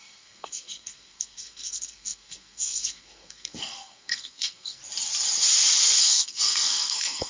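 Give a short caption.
Felt-tip marker writing on paper.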